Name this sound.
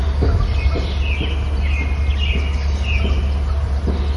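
bird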